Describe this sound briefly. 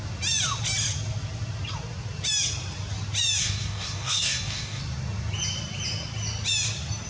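A series of about nine short, high-pitched animal calls over a steady low rumble.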